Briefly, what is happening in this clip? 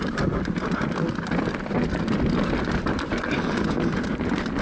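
Mountain bike riding down a rough downhill trail: a steady rush of tyres over dirt and rock, with constant rattling and knocking from the bike over bumps.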